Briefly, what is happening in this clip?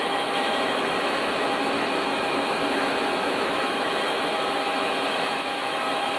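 Jet airliner machinery at the gate.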